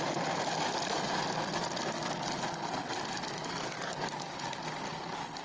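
Hard plastic wheels of a toddler's ride-on toy motorcycle rolling over asphalt: a loud, steady grinding rumble that eases a little towards the end.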